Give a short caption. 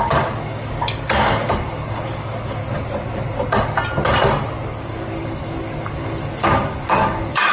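Mallet blows on a steel hardtail frame section as it is knocked onto a Harley Sportster frame's tubes. A few scattered knocks and clanks come first.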